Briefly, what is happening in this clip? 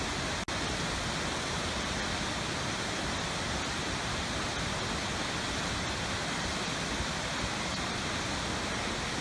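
Large waterfall: a steady, unbroken rush of falling water.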